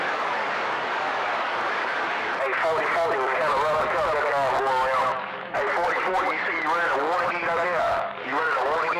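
A distant station's voice coming in over a CB radio receiver through steady hiss and static, thin and hard to make out. The hiss comes up just after the start and the voice begins about two and a half seconds in.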